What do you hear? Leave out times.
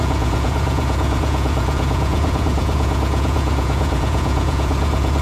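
A motor running steadily: a low, even drone that holds the same pitch and level throughout.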